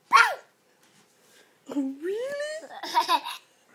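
A toddler's short, high-pitched squeal, then about two seconds in a rising vocal sound that breaks into laughter.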